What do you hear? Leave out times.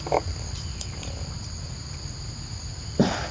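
Steady insect chorus of two constant high buzzing tones, with a few faint clicks.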